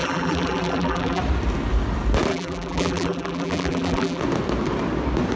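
Fireworks display going off: a dense crackling of bursting shells at first, then a string of sharp bangs about two seconds in and again near the end.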